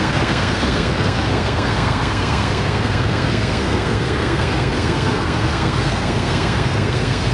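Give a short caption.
Falcon 9 rocket's nine first-stage Merlin engines firing during ascent: a steady, even rumble with a low hum underneath.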